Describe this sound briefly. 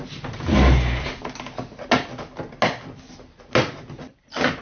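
Plastic console centerpiece of a snowmobile being set in place and pressed down by hand.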